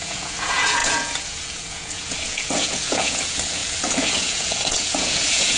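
Masala sizzling in an aluminium kadai as fried idli pieces go in, with a louder burst of sizzling about half a second in, then stirring with the perforated metal ladle scraping and clinking against the pan.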